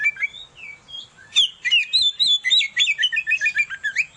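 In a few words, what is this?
magpie-robin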